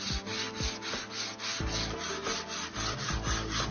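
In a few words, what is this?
sandpaper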